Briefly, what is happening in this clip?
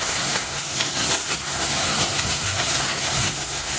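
Chicken karahi frying in mustard oil in a steel pot: a steady sizzling hiss with small crackles.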